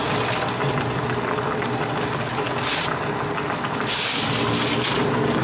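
Ramyeon broth simmering in a frying pan on a gas stove. There are brief rustling bursts as chopped green onions are dropped in, then two sharp clanks near the end as the glass lid is set back on the pan.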